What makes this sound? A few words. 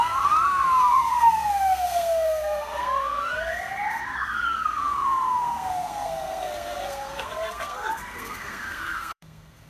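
siren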